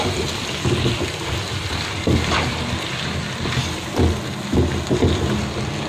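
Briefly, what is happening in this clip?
Eggplant pieces and spice paste sizzling in oil in a non-stick pan while a spatula turns them to mix the eggplant into the masala.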